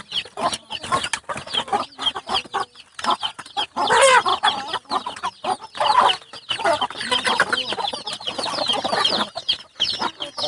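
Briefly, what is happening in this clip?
A flock of black-meat chickens clucking softly while they feed, with many short taps of beaks pecking at the grain and the feed sacks. The clucking comes and goes.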